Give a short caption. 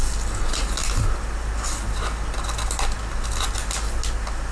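Trading cards being handled and sorted by hand.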